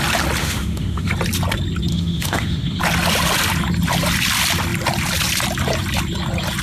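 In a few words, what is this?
water splashing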